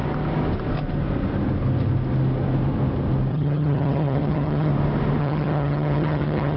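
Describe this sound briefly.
Mazda2 (Demio) four-cylinder engine heard from inside the cabin on track, its note rising under acceleration and dropping sharply at gear changes.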